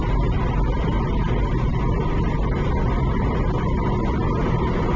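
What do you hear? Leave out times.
Interior running noise of an MTR Tuen Ma line IKK-Train at steady speed: a continuous low rumble of wheels and track with a faint steady whine.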